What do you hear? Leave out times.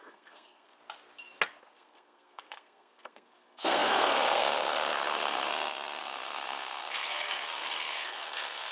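Pneumatic needle gun hammering rust and scale off the inside of a rusted steel tractor wheel rim.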